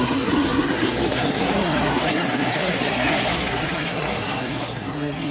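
Tractor-powered wheat thresher running at speed: a steady engine hum under the even rush of the threshing machine throwing out straw, a little fainter near the end.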